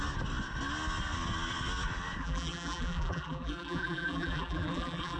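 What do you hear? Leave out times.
1983 Yamaha IT 250's two-stroke single-cylinder engine being ridden hard off-road, its pitch rising and falling over and over as the throttle is opened and shut, with frequent short knocks throughout.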